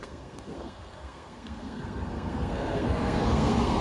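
A car driving by on the street, its noise growing steadily louder from about halfway through.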